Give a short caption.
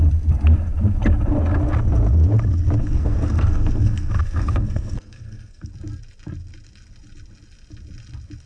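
Underwater rumble of water moving over a diving camera's housing while a spearfisher swims, with scattered clicks and knocks.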